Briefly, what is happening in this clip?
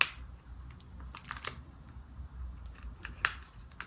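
Album packaging and paper inserts being handled and unwrapped: irregular rustling with scattered sharp taps and clicks, busiest in a few short clusters.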